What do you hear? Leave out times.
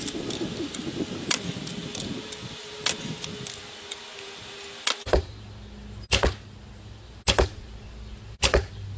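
Arrows shot one after another from a recurve bow: five sharp string snaps with handling rustle between them.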